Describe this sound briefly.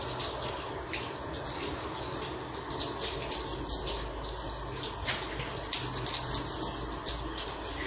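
Water running and splashing steadily, with irregular crackles of spray.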